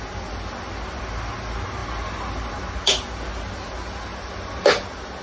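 Cabbage being stirred in a frying skillet, the food shifting over a faint steady frying sound. A utensil knocks sharply against the pan twice, lightly about two and a half seconds in and harder about four and a half seconds in.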